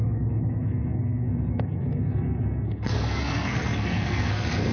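A car engine running steadily with a low rumble, and a single sharp click about one and a half seconds in.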